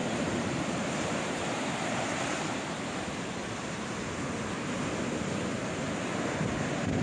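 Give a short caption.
Ocean surf breaking and washing up a sandy beach, with wind on the microphone.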